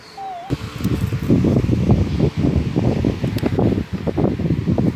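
Fabric rustling and rubbing right on the phone's microphone as it moves against a blanket, loud and irregular, starting about a second in. A short faint squeak comes just before it.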